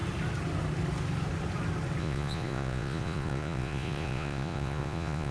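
Chapli kababs frying in a wide pan of hot oil, a steady sizzle, over a steady low rumble.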